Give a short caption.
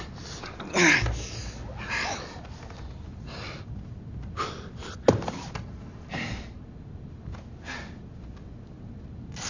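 Men breathing hard and gasping for breath, worn out from sparring, with scattered short breaths and a couple of brief grunts in a reverberant gym.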